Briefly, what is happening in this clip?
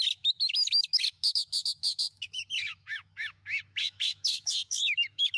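Oriental magpie-robin singing continuously and loudly: a fast, ever-changing run of clear whistled sweeps, trills and short scratchy, clicking notes with only brief pauses.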